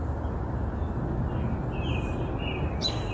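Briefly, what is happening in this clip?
Small birds chirping in runs of short, quickly repeated notes, over a steady low background noise.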